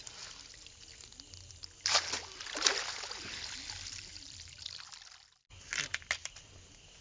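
Water pouring and trickling off a fishing net as it is hauled out of the water, loudest about two seconds in and then dying away to dripping, with a few small splashes near the end.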